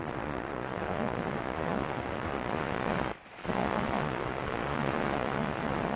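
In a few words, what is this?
wind noise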